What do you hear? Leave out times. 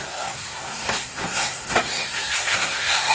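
Radio-controlled short course trucks running on a dirt track: a high-pitched motor whine mixed with tyre and dirt noise, with brief clatters as the trucks hit the track.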